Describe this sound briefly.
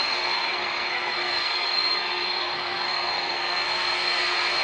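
Airbus A330 jet engines running steadily at low power: a high whine over a lower hum and a broad rush of engine noise.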